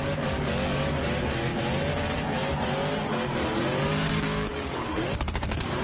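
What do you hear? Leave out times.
Drift car doing donuts: its engine revs repeatedly, rising and falling in pitch, while the spinning rear tyres screech and skid.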